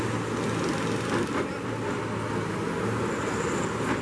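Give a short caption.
Steady low rumble of a track-laying machine's engine running, mixed with road traffic noise.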